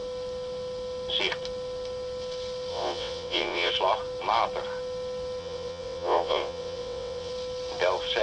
listening to the wheather forecast of the netherlands coastguard at 11 p.m.
the city, the country & me: july 21, 2009
Workum, The Netherlands, 21 July 2009, ~23:00